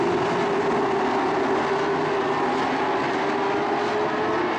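A pack of late model stock cars' V8 engines running at racing speed. Many engine notes overlap in one steady, loud drone, their pitches slowly rising and falling as the cars move around the track.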